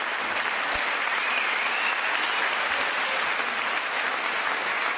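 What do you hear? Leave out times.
Spectators applauding and cheering after a badminton rally ends.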